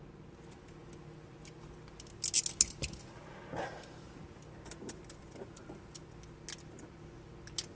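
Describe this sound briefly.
Old window tint film crackling and crinkling as it is slowly peeled off the windshield glass.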